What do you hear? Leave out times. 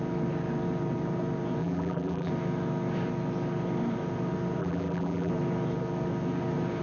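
Steady electrical hum with a buzz of many even overtones over a low noise, unchanging throughout. A few faint, short sounds from the room come through now and then.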